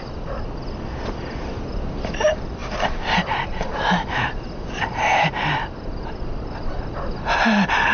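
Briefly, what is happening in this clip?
A scatter of short, soft sounds, breaths and small rustles among them.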